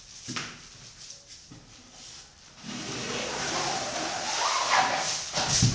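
A long wooden slat dragged across a wet, paint-covered canvas: a sustained scrape from about two and a half seconds in, with a wavering squeak, then a heavy knock near the end. A few lighter knocks come before it.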